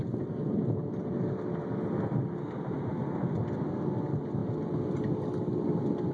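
Wind buffeting the microphone and water washing past the hull of a small sailboat under sail, a steady rushing noise with no distinct events.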